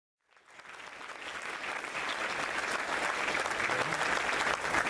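Audience applauding, fading in about half a second in and growing steadily louder.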